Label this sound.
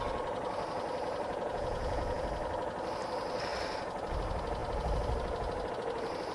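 motorcycle engine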